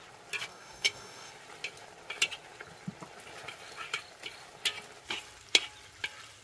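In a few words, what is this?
wok stirring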